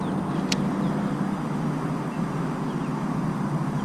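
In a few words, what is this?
ambience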